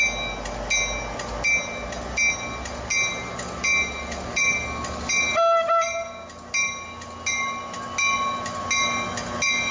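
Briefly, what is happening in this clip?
Commuter train rolling slowly into a station with a low, steady rumble.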